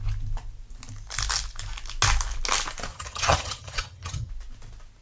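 Foil booster-pack wrapper crinkling as the pack is opened and the cards are slid out, a run of crackles from about one to four seconds in.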